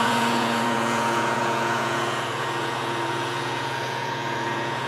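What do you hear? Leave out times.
Leaf blower running at a steady speed.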